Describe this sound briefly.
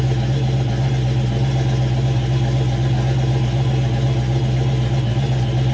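Fox-body Ford Mustang engine started through freshly fitted Jones Full Boar 3-inch offset mufflers.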